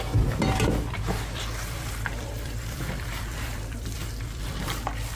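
Hands squishing and kneading a thick, wet batter of flour, crushed walnuts and grated zucchini in a plastic bowl, quiet, with a few soft knocks about half a second to a second in.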